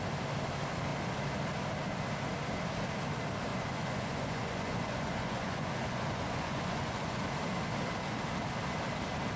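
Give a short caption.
Case IH 9250 Axial-Flow combines running steadily while harvesting corn with a 16-row corn head, the nearest one unloading on the go into a grain cart pulled by a tracked tractor. Loud, even machinery noise with a thin high whine over it.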